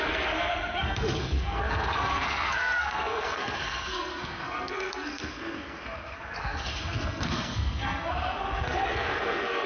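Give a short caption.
Volleyball rally: the ball is served and hit, with repeated sharp smacks of the ball off hands and the gym floor.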